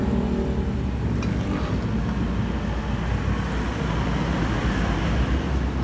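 Steady low rumble and hiss of background road traffic, with a couple of faint clicks about one and a half seconds in.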